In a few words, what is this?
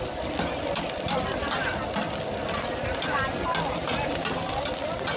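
spatula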